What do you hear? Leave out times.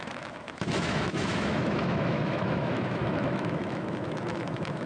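Aerial firework shells bursting in a display, a run of loud bangs with rumbling echoes.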